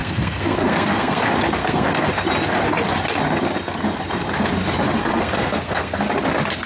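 Türk Fiat tractor's diesel engine running steadily while its rear wheel rolls over tin cans, with repeated crunching and clattering of thin sheet metal being flattened.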